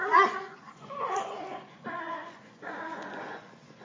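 Two puppies play-fighting, giving a run of high-pitched growls and whines, about four in a row, the first the loudest.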